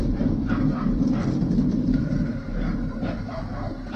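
A dog barking a few times in the first half, over a steady low rumble of wind and tyres from a mountain bike riding along a gravel lane.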